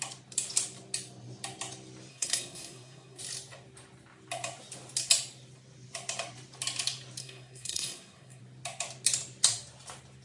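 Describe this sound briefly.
Click-type torque wrench ratcheting and clicking as slant six cylinder head bolts are tightened one after another to torque, over a steady low hum.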